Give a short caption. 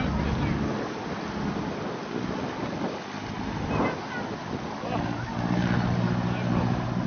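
Hire motor cruisers' inboard engines running slowly, a steady low hum.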